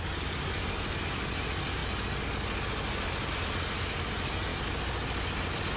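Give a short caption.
Engine of a wooden boat under way, running steadily with a low drone over a constant rushing noise.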